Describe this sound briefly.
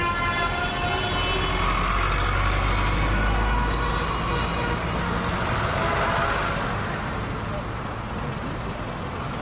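Street traffic ambience: vehicles rumbling past.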